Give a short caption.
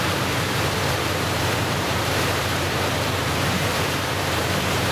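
Steady rush of wind and choppy waves washing against the shore, an even noise with no separate events.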